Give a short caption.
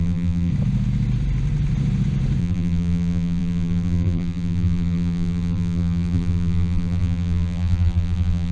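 Motorcycle engine running under way.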